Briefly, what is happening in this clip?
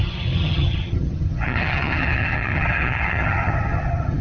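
A man breathing slowly.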